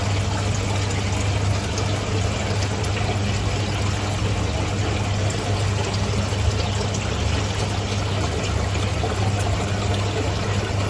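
Aquarium filter pump running: a steady trickle of water with a low hum underneath.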